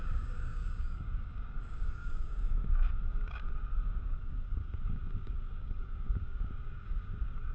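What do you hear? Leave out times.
Mountain bike coasting fast down a paved road: a constant low wind rumble on the camera microphone and a steady high whirr from the wheels on the tarmac.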